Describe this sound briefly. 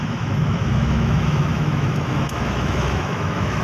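Steady motor-vehicle engine noise: a low hum under an even hiss, with no sudden events.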